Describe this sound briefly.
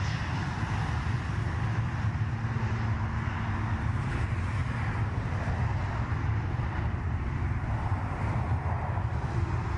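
Learjet 35's twin Garrett TFE731 turbofans at takeoff power on the takeoff roll: a loud, steady jet noise that holds without a break as the jet accelerates down the runway.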